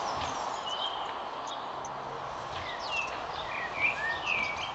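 Small birds chirping in short, quick calls, busiest in the second half, over a steady background rush.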